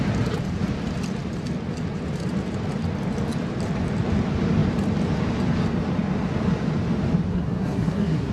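Ocean surf breaking steadily on a rock wall, with wind buffeting the microphone and a few light clicks scattered through.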